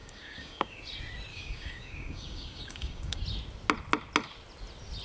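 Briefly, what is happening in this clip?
Small birds chirping over and over, with a low wind rumble on the microphone.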